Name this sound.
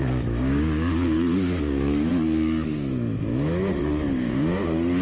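dirt bike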